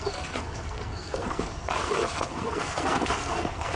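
A retriever dog splashing through the pond water to fetch a shot duck: irregular splashing and sloshing, loudest about two and three seconds in.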